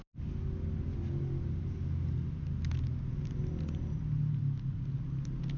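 Steady low rumble of a running engine that drops out for an instant near the start, with a few light crinkles from the plastic bread bag being handled.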